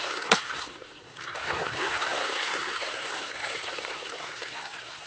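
Water pouring and trickling out through a woven bamboo basket of small fish as it is dipped and lifted to rinse the catch in shallow pond water. There is a single sharp knock a little under half a second in.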